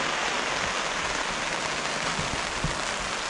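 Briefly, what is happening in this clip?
Rain falling on a tarp overhead, heard from underneath.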